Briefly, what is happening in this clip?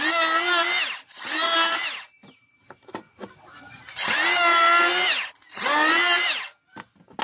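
Makita electric hand planer shaving old scrap wood in about a dozen short passes, each a loud, pitched whine that wavers under the cut, with short gaps between.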